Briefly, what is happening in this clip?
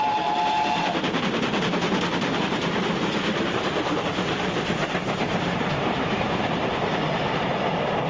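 Steam train running past, its wheels clicking over the rail joints.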